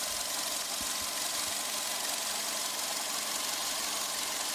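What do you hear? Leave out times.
Volkswagen Jetta's 1.6-litre naturally aspirated inline-four idling steadily, with a faint steady whine over the engine noise.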